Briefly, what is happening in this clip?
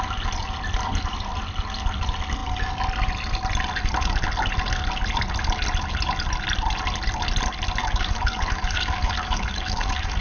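Tap water running in a steady stream into a sink, splashing onto a frying pan full of water.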